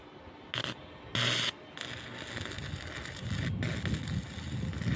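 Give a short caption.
Stick arc welding on steel.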